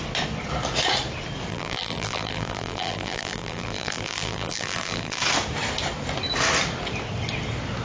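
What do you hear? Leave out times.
Camera shutters clicking irregularly, single shots and quick pairs, over a low steady background hum.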